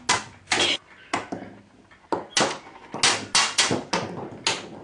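About a dozen sharp, irregularly spaced knocks of carrot slices and a kitchen knife against a cutting board and a bowl, the first ones close together and the later ones as slices are dropped one by one into the bowl.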